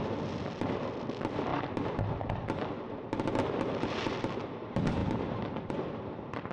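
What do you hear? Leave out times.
Fireworks display.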